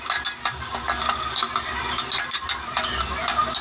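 Whole spices and green chilli sizzling in hot ghee in a stainless steel pressure cooker, with many small irregular crackles, while a metal ladle stirs and scrapes the bottom of the pot.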